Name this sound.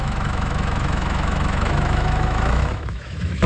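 tractor engine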